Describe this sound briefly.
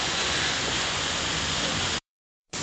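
Steady rain, an even hiss with a few faint drip ticks.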